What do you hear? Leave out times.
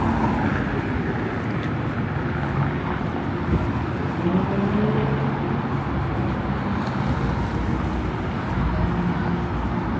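Street traffic: car engines running and passing, a steady mix of engine hum and road noise.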